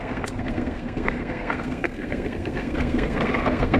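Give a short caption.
Mountain bike rolling over a rough dirt trail.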